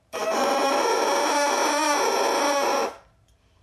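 Bassoon reed crowing, blown on its own with the lips almost up to the first wire: a loud, crunchy buzz with several pitches sounding together, held for nearly three seconds and stopping cleanly. A crow like this is a sign of a proper embouchure and a reed that is working decently.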